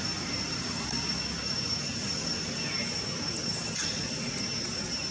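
Steady rumbling background noise with a constant thin, high-pitched whine running over it; a sharp click about a second in and another about four seconds in.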